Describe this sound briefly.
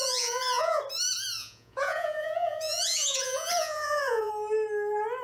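Dog howling with a ball held in its mouth: a shorter wavering howl.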